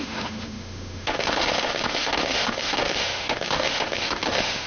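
Pistol gunfire on a competition firing line: a rapid, irregular string of sharp shots that starts suddenly about a second in and keeps going almost to the end.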